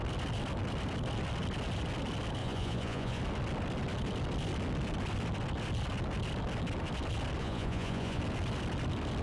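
Loud, steady wind noise buffeting a bicycle-mounted camera's microphone while riding at speed, with a steady high hiss running through it.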